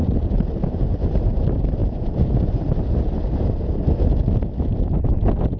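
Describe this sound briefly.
Strong wind buffeting an action camera's microphone: a loud, steady, low rumble.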